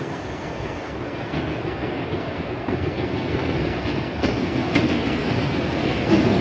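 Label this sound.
freight train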